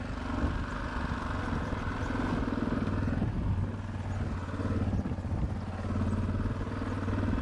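Yamaha Ténéré motorcycle idling with its electric radiator cooling fan running, a steady whir over the engine's even low pulse; the fan cutting in is the sign of a hot engine. A short click near the end.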